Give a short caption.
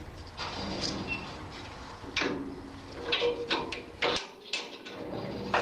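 Irregular clicks and clunks of metal wood-lathe parts being set by hand: the tailstock quill lock and the tool-rest locking levers being worked, and the wooden blank knocking as it is turned by hand between the centers.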